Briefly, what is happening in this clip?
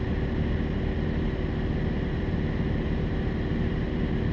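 Light propeller airplane's engine and propeller running steadily in cruise, heard inside the cabin as an even drone with a constant hum.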